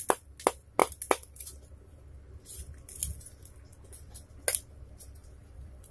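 Sharp metallic clicks and taps as the parts of a cotton candy machine's soldered heating head are pushed apart and handled by hand: a quick run of about five clicks in the first second and a half, a few fainter ones, then one more sharp click about three quarters through.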